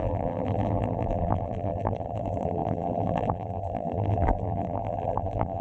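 Muffled underwater sound picked up by a camera held below the surface: a steady rushing rumble with many scattered sharp clicks and crackles.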